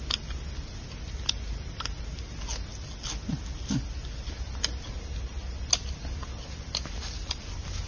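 A person chewing a grilled spider: scattered faint crunches and clicks, with two short low hums about halfway through, over a steady high hiss.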